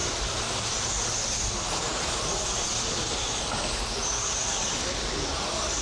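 Electric RC stadium trucks with 13.5-turn brushless motors running laps on a track: a steady hiss of tyres and motors, with high motor whines that swell and fade as trucks pass.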